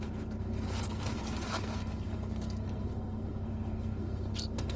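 Steady low hum inside a car cabin, from the idling engine and the air conditioning running, with a few faint rustles and clicks.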